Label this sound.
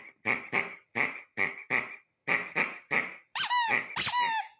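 rubber duck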